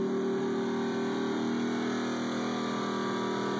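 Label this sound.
car engine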